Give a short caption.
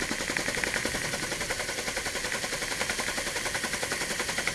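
Helicopter heard from on board, its rotor and turbine engine running steadily: a fast, even rotor chop under a high, steady turbine whine.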